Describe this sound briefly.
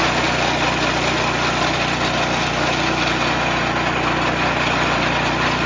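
Small petrol engine of a grass chopper (chaff cutter) running steadily, turning the machine's cutting blades.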